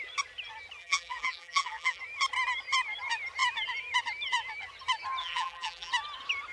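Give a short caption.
A flock of birds calling together: many short chirps and squawks overlapping in a busy, continuous chatter, with sharp clicks among them.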